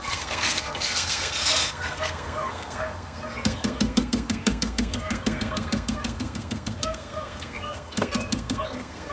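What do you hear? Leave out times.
Stiff-bristled stencil brush pounced rapidly on a taped-down stencil.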